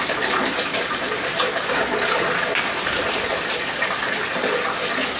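Steady running water, an even splashing hiss, with one sharp click about two and a half seconds in.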